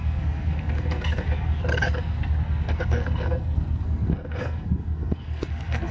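A bird calling in several short runs of repeated notes, over a steady low rumble.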